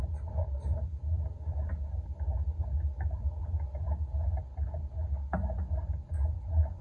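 Cable pulley and rotating wrist-ball handle worked in repetitions: an uneven low rumble with small scratchy creaks, and one sharp click about five seconds in.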